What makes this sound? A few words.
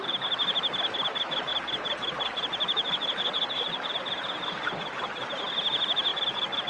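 cricket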